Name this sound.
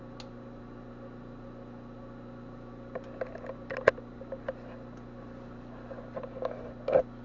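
microwave oven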